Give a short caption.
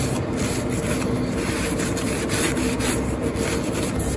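Tissue rubbing and wiping over the gold contact pads of a server CPU and around its socket: a soft, scratchy wiping sound with faint small ticks, over a faint steady hum.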